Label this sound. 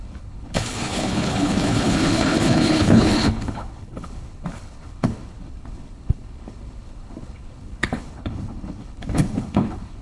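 cordless drill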